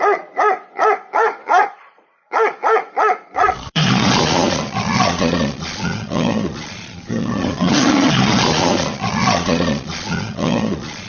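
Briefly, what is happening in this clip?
Animal roars.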